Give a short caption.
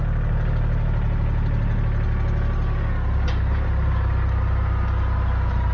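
Kubota compact tractor's diesel engine running steadily as the tractor works through brush, its pitch wavering up and down, with a few sharp cracks.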